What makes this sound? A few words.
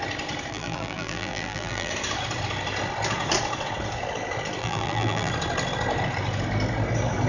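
chainsaw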